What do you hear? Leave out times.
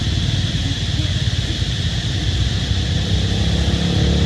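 Outdoor ambience: a steady high insect drone over a low rumble.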